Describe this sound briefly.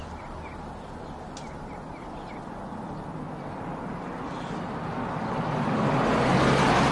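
Car on the road coming closer and going past.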